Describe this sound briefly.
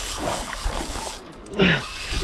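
Fast-flowing water rushing and swirling.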